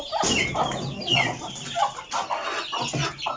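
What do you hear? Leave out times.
Many caged Aseel chicks peeping in short, falling high calls, with chickens clucking among them.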